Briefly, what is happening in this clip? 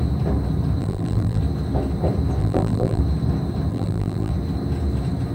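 NS SGM Sprinter electric train heard from the driver's cab while running: a steady low rumble of wheels on track.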